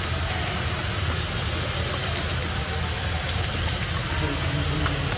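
Steady outdoor forest ambience: a high, even insect drone over a low rumble, with one sharp click near the end.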